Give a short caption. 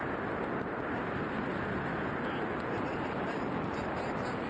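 Wind rushing and buffeting over the camera microphone under an open tandem parachute canopy.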